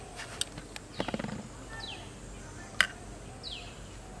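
A bird calling repeatedly with short whistles that fall in pitch, with a brief rapid rattle just after a second in. About three seconds in comes a single sharp clink, a steel spoon knocking a steel bowl of filling.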